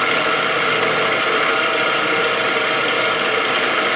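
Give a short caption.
A few light clicks and a short loud clatter.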